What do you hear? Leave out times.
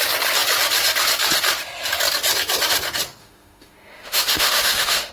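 Raw unpeeled potato being grated on a stainless steel box grater.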